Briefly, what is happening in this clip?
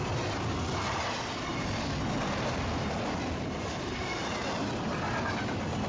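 Union Pacific diesel freight locomotives' multi-chime air horn sounding several long blasts as the train approaches.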